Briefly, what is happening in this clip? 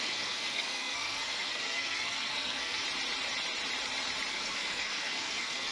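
Band sawmill blade sawing lengthwise through a hard acacia log, with the saw running at a steady, even noise and a hissing edge.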